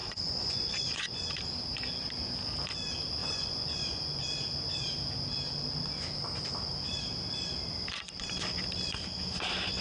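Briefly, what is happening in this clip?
Steady high-pitched insect chorus.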